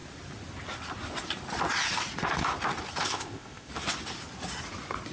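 Paper pages of a hardcover picture book rustling and flapping as the book is opened and leafed through, with the loudest rustles about two to three and a half seconds in and a few softer ones after.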